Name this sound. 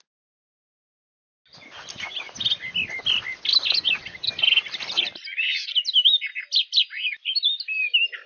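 birds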